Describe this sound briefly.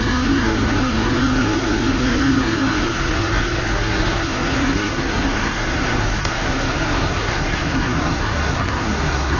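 Redcat CT70-clone mini bike's small single-cylinder engine running under way. Its pitch rises and falls with the throttle.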